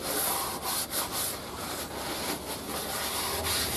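A lint-free workshop towel rubbed around inside a freshly honed V8 cylinder bore in repeated wiping strokes, cleaning out the honing residue and oil.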